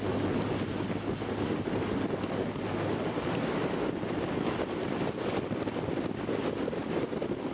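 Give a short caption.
Motorboat engine running steadily, with wind buffeting the microphone.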